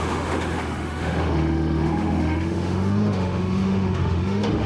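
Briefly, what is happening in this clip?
Mahindra Thar 4x4's engine revving under load as it crawls up a rough, overgrown dirt trail, its pitch rising and falling again and again with the throttle.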